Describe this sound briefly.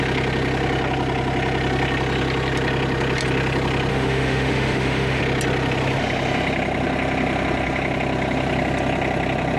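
TYM T25 compact tractor's Yanmar diesel engine running steadily as the tractor drives down a trailer ramp and across the ground.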